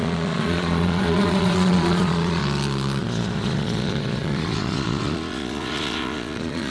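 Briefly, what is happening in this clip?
Rallycross race cars and a side-by-side buggy racing on a dirt track.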